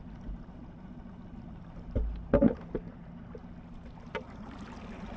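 Small Suzuki outboard motor running steadily with water churning behind it while towing a kayak. A few sharp knocks come a little past one and a half seconds in, and one more about four seconds in.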